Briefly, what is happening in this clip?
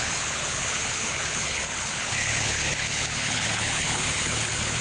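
Steady rain falling on a wet street.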